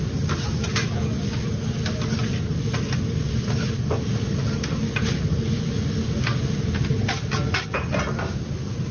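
Two metal spatulas scraping, chopping and clacking on a flat-top griddle as mushrooms, onions and green peppers are tossed, over steady sizzling and a low hum. The clacks come in a quick flurry near the end.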